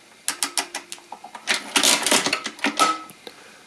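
Brunsviga Nova II pinwheel calculator's setting levers being moved by hand to enter a number, making a series of sharp metal clicks. The clicks come closer together in the second half.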